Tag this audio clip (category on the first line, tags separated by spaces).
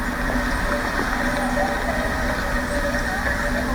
Soundscapes > Nature
nature weather-data soundscape modified-soundscape natural-soundscape raspberry-pi field-recording data-to-sound phenological-recording artistic-intervention